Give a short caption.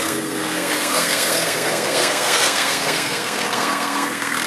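Motor engine running steadily at an even pace, with a rush of wind noise over it.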